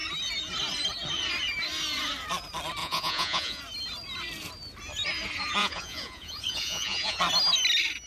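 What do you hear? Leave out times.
A mixed flock of gulls and greylag geese calling continuously, many short overlapping calls.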